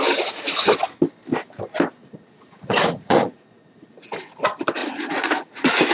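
Cardboard model-kit box being opened from the side: the inner box slides out against the outer sleeve in a few scraping rubs, with irregular light knocks and taps of the cardboard being handled.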